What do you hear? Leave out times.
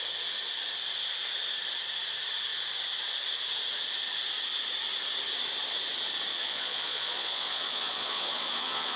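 Insects droning in a steady, high continuous chorus, with no break.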